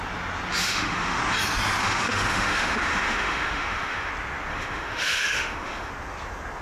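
A leafy tree branch shaking and its leaves rustling in bursts as a dog leaps up and tugs at it with its mouth, with one short thump about one and a half seconds in, over a steady low rumble.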